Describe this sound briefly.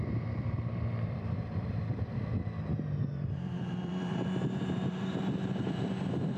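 Engine of a moving road vehicle running steadily.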